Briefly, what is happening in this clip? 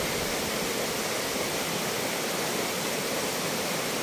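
Steady rush of white water pouring over boulders in a river cascade at a waterfall.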